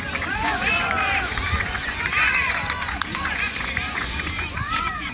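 Indistinct voices of several people calling and shouting across an open soccer field, overlapping and too distant to make out words, over a steady low rumble.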